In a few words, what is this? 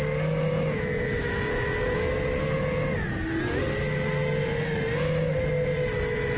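FPV drone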